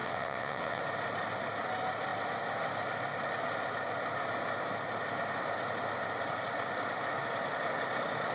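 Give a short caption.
Diesel semi truck engines idling steadily, a continuous low running sound.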